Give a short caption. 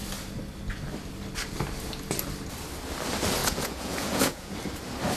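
Household knocks and clunks of doors and cupboards being opened and shut, about a dozen separate hits.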